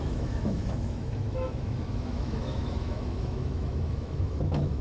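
Steady low rumble of road traffic, with one sharp knock near the end.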